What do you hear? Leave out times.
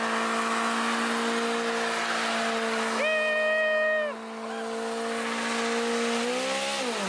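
First-generation Mazda Miata's four-cylinder engine revving up and down with its rear tyres spinning and squealing in a smoky burnout.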